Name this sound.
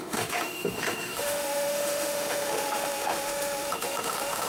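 starter motor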